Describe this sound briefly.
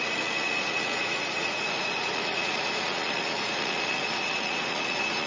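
Rebuilt Caterpillar 3412 V12 marine diesel engine running on a test run just after starting, loud and steady.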